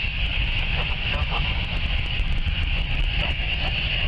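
Jet engines of an easyJet Airbus A320-family airliner whining at taxi power as it turns onto the runway to line up, a steady high whine over a low rumble.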